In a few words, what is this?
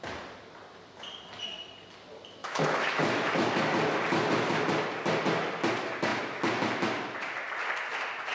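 table tennis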